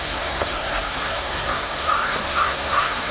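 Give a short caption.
A bird calling.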